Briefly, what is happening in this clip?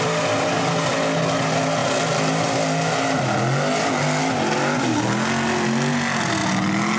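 Lifted mud-bog trucks on oversized tyres driven hard through a mud pit, engines revving high, their pitch dropping sharply and climbing again several times as the trucks bog down and pull through, with the spray of thrown mud and water.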